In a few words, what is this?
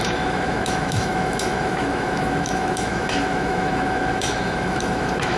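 pastry brush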